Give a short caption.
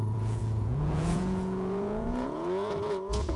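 C8 Corvette V8 through a Paragon Performance titanium cat-back exhaust, accelerating hard and climbing in pitch in several steps as it shifts up through the gears.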